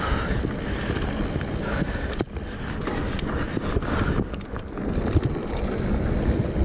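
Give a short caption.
Mountain bike descending rocky singletrack at speed: wind buffets the microphone while the tyres crunch over loose rock and gravel. The bike knocks and rattles over the bumps throughout.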